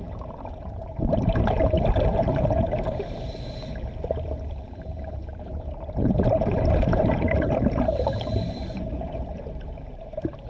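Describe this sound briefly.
A scuba diver breathing through a regulator underwater: a short hiss on each inhale.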